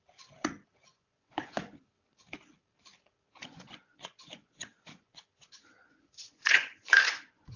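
A person chewing and crunching small hard Ayurvedic digestive tablets, with a scatter of short crunches and clicks. Two louder rushing noises come about six and seven seconds in.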